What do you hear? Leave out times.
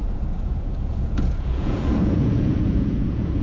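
Chevy Silverado pickup heard from inside the cab: a steady low engine and road rumble.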